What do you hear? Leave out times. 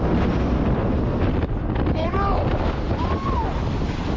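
Wind buffeting a GoPro's microphone as a steady low rumble.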